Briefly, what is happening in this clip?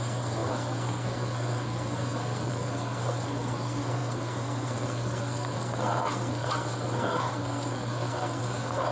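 Chopped celery, onion and bell pepper sizzling in a cast-iron skillet of dark roux, with short scrapes and taps of a fork pushing the vegetables off a plastic cutting board. A steady low hum runs underneath.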